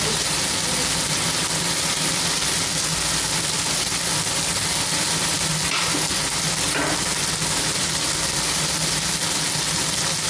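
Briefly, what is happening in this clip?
Chicken pieces sautéing with tomato and onion in oil in an aluminium pot, a steady sizzle throughout.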